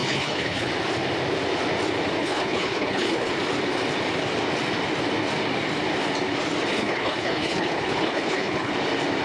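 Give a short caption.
Freight train of loaded hopper wagons rolling past at speed, the wheels clattering steadily over the rail joints.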